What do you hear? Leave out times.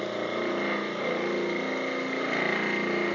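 Single-head walk-behind concrete floor grinder running steadily, its metal-bond diamond segments grinding a concrete floor.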